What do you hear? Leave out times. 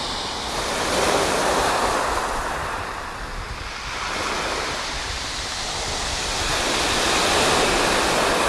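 Small waves breaking and washing up a shingle beach.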